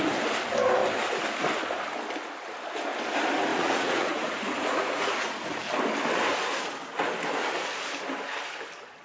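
Muddy water sloshing and splashing as an African elephant heaves itself up out of a mud wallow and wades through a waterhole. It dies away near the end.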